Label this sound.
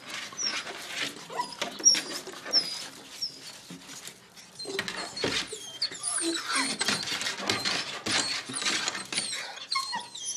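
puppy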